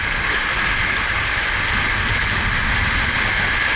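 River rapids rushing steadily, growing gradually louder as the raft moves into the whitewater, with a low rumble underneath.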